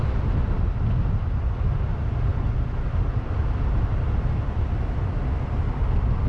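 A car driving steadily, its road and engine noise mixed with heavy wind rumble buffeting the camera's microphone.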